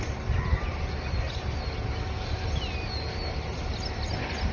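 Small birds chirping over a low, steady outdoor rumble: a few short whistled notes, then a quick run of high chirps near the end.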